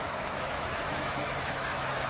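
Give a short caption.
Model trains running around a tabletop layout: a steady whirring rumble of the cars' wheels on the track and their electric motors.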